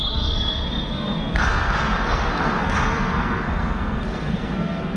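A referee's whistle blast in a large sports hall, its high steady tone fading out about one and a half seconds in. Hall noise follows, with scattered thuds of footsteps and basketball bounces on the court floor.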